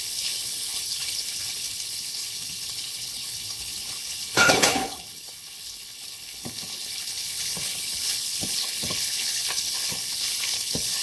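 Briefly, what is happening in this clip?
Lamb ribs sizzling in a nonstick frying pan.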